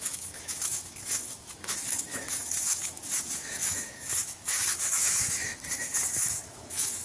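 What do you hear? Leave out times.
Footsteps crunching through dry fallen leaves on a forest trail, a steady walking rhythm of rustling crunches.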